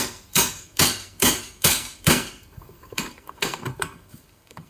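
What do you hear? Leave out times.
Hammer blows on a brass tube used as a drift, driving a tight-fitting ball bearing race onto a Boxford lathe's headstock spindle.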